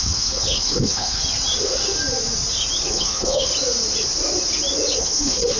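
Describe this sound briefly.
Birds chirping in short, scattered calls over a steady, high-pitched insect drone, all faint.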